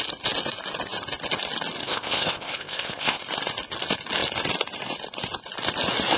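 Packaging crinkling and rustling steadily as it is handled, dying down near the end.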